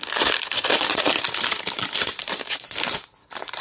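A hockey card pack's wrapper crinkling and tearing as it is opened by hand, in a dense run of irregular crackles with a brief pause near the end.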